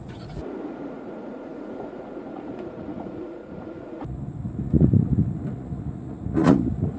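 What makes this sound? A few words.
drill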